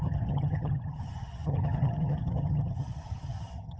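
A scuba diver breathing underwater: a low bubbling rumble, with two short hisses of the breathing regulator about a second and two and a half seconds in.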